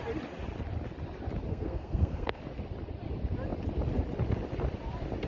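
Wind buffeting the microphone over the wash of sea waves breaking on rocks below. There is one sharp click about two seconds in.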